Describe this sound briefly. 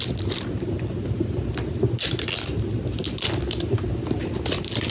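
Clear plastic film being peeled off a Mini Brands capsule ball, crinkling and tearing in irregular bursts.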